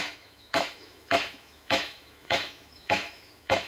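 Hammer driving a wooden stake, with eight sharp, evenly paced blows about 0.6 seconds apart, each dying away quickly.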